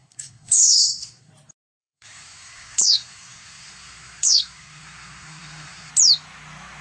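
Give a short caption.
Female white-eye (pleci) calling.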